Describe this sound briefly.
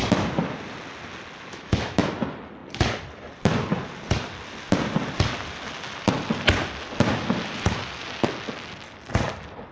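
Aerial fireworks shells bursting.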